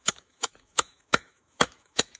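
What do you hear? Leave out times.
Large saw-backed survival knife (Daniele Mauro's First Blood) chopping into a green branch.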